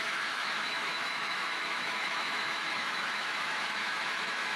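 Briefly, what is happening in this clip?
Hot-air heat gun running steadily: a constant rush of blown air with a thin, steady high-pitched whine from its fan motor.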